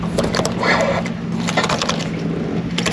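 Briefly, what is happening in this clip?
Spinning reel being cranked as a hooked speckled trout is fought toward the boat: a soft, uneven mechanical whir with a few light clicks.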